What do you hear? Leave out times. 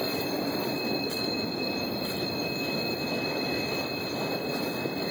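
Freight train cars passing at close range, a steady loud rolling noise of wheels on rail with a constant high-pitched screech of wheel squeal over it.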